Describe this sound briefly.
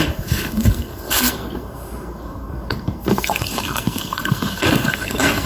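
Drinking water: water poured and sipped, with scattered short clicks and knocks of a drinking vessel being handled.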